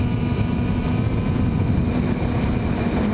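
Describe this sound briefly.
DJI Flame Wheel F550 hexacopter's electric motors and propellers whirring steadily with rushing wind, heard from the camera on board. The pitch shifts a little now and then as the throttle changes.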